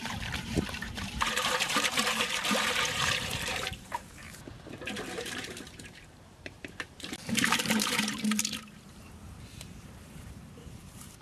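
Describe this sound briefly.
Water sloshing and splashing in a large aluminium cooking pot.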